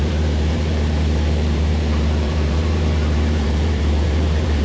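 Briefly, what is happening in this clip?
Single-engine propeller plane's engine and propeller droning steadily, heard from inside the cabin in flight; a constant low hum with an even, unchanging pitch.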